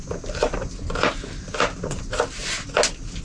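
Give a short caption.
Kitchen utensils knocking and clinking irregularly.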